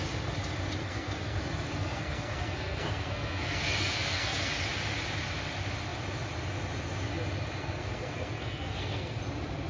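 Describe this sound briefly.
Diesel engines of heavy demolition excavators running steadily, with concrete breaking.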